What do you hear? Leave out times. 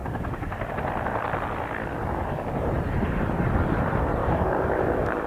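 UH-1J helicopter's two-blade main rotor and single turboshaft engine, lifting off from a low hover and climbing away.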